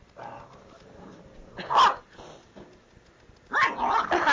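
A puppy barking during play: one sharp bark about two seconds in, then a quick run of several barks near the end.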